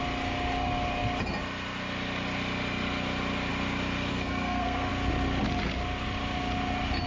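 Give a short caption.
Engine-driven hydraulic log splitter running steadily.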